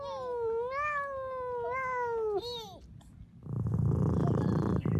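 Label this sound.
cat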